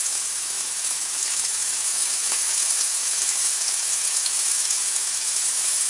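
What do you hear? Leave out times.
Dry-aged T-bone steaks sizzling in perforated aluminium grill trays on a grill.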